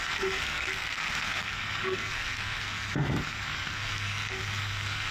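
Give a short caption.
Vegetables stir-frying in a nonstick pan with a wooden spatula.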